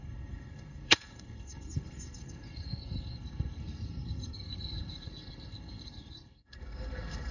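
A single air gun shot, a sharp crack about half a second in, that misses; then birds chirping in quick runs of notes for several seconds. The sound drops out briefly near the end and comes back as a steady low rumble.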